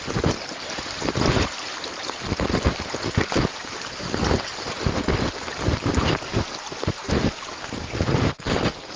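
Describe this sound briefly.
A brook running steadily, open water between snow banks.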